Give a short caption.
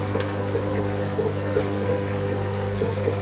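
Marine aquarium's circulation pumps running, a steady low hum with a fluttering buzz, under an even wash of moving, trickling water.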